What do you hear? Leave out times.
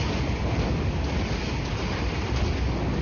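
Long freight train of covered box wagons passing close by at speed: a loud, steady rumble with the clatter of steel wheels over the rail joints.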